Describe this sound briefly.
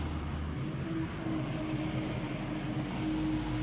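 Ferris FB2000 Hurricane stand-on blower and a gas backpack leaf blower running together at working speed, a steady loud engine-and-air noise.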